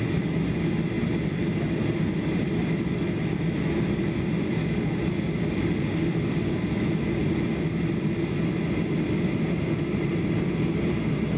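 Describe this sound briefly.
Boeing 737 jet engines running at taxi power: a steady, loud rumble with a thin, high whine over it.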